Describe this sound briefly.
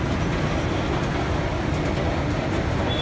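Loud, steady rumble and hiss of vehicle noise in a busy transit station.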